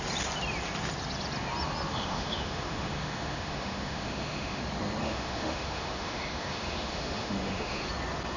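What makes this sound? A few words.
outdoor ambience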